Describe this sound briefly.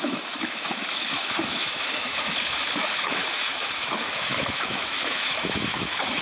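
A horse wading across a shallow creek, with irregular splashing over the sound of running water.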